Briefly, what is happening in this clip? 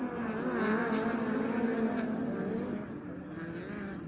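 Midget race car engines running and revving at low speed, their pitch wavering up and down.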